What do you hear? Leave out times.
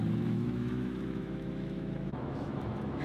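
Sports car engine pulling away, its note climbing steadily as the revs rise.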